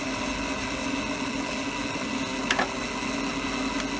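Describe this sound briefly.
Small electric blower fan on the chimney of a coal-fired model vertical steam boiler, running with a steady hum to draw the fire while raising steam.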